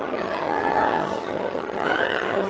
Coll!ège Twinger, rue Ovide, Strasbourg, France - School break in the Hall Collège Twinger, Strasbourg France
Recording of the morning school break in collège Twinger, Strasbourg, FRANCE.
Recorded with ZOOM H2 by the student.
LATI Program 2017